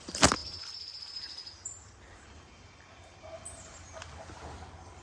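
A single sharp click about half a second in, followed by a thin high tone lasting about a second and a half. Garden birds chirp now and then over a low rumble.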